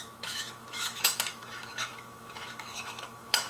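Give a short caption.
A threaded cap being unscrewed by hand.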